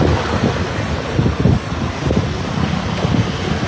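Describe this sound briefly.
Wind buffeting the microphone over outdoor road traffic noise.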